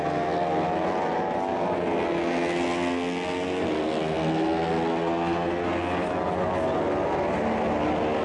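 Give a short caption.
Racing motorcycle engines at high revs as bikes accelerate past on track, the pitch repeatedly climbing and dropping back through gear changes. Several engines overlap.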